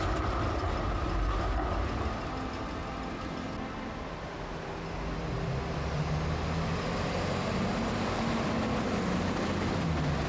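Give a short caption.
City street traffic noise on wet roads: a steady low rumble of passing vehicles and trams.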